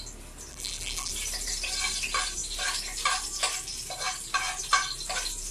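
Food sizzling in hot oil as ingredients for a sauté are scraped off a plate into the pan, the sizzle starting about a second in. A run of short scraping strokes, about three a second, comes through the middle and latter part.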